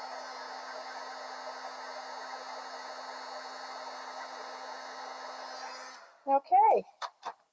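Handheld heat embossing tool blowing hot air with a steady whir and low hum, melting embossing powder on a vellum card panel, then switched off about five and a half seconds in.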